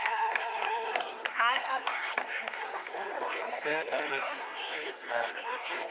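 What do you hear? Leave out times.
Several voices talking and calling out at once, spectators and players chattering across a field.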